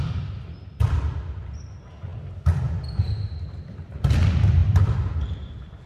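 Volleyball being hit back and forth in a rally: four sharp smacks that ring and echo through a large gym. Short sneaker squeaks on the hardwood court come in between the hits.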